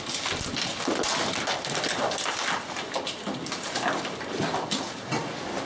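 Footsteps of several people crunching and knocking on rubble and grit over a concrete floor, with scattered clicks of gear. The knocks come unevenly and are loudest a little under one and a half seconds in.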